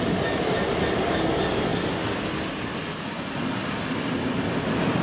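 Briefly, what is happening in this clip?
Two GBRf Class 66 diesel locomotives, EMD two-stroke V12 engines, approaching and passing.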